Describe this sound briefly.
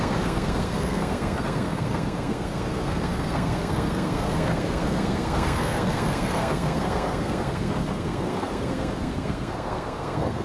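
Wind rushing over the microphone of a Honda CBR600F3 sport bike riding at speed, with the inline-four engine running underneath.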